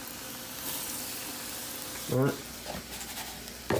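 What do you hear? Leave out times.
Cornmeal-breaded squirrel legs sizzling in hot, shallow frying oil in a pan.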